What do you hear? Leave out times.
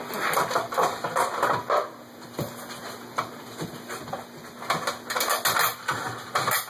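Hard plastic star-shaped dog treat puzzle clattering and clicking as a puppy paws and noses at its layers and shoves it across a tile floor. The clicks and knocks come in irregular quick flurries.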